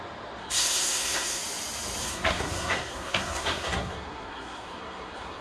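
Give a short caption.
Electric commuter train standing at a station, heard from the cab.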